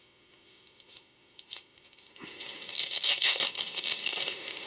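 Foil wrapper of a Panini Prizm trading-card pack being torn open and crinkled, a crackly rustle that starts about halfway through after a few faint clicks.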